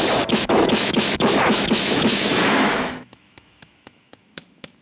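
A loud rushing noise full of rapid crackles cuts off sharply about three seconds in. Faint, even clicking follows, about four clicks a second.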